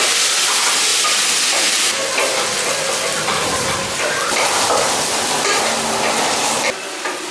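Chopped onions sizzling in hot oil in a kadai while a spatula stirs them, scraping and clicking against the pan. The sizzle drops to a quieter level about six and a half seconds in.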